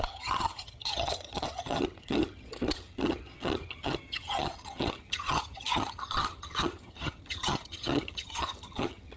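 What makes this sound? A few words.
ice chewing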